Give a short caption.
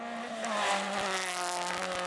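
Rally cars on a gravel stage passing one after another. Each engine note grows louder and climbs as the car approaches.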